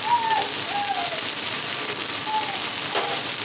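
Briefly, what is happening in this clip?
Hamburger slider patties and onions sizzling steadily on a steel flat-top griddle. A metal spatula now and then scrapes and clicks against the steel as the patties are cut apart into groups.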